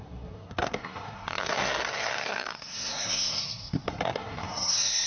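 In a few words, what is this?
firework cake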